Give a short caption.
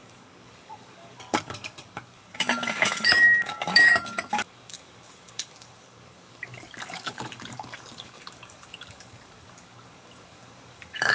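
Intermittent clinks and rattles of objects being handled.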